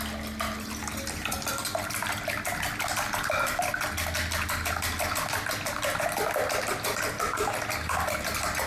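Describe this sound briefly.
Fork beating raw eggs in a ceramic bowl.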